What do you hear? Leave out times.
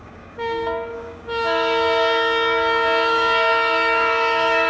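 A WDP4D diesel locomotive sounds its multi-tone horn in a series of long and short blasts as it approaches.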